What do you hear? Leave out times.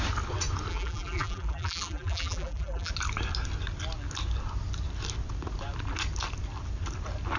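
Close-up eating sounds of a man chewing ramen noodles: wet chewing with many short, irregular smacks and clicks.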